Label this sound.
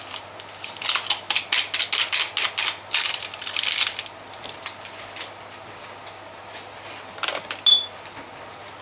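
plastic packet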